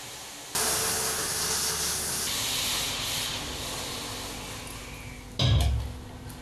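Sandblasting gun in a blast cabinet firing aluminium abrasive: a loud, even hiss that starts about half a second in and fades away over the next few seconds. Near the end come a sharp knock and then a lighter one.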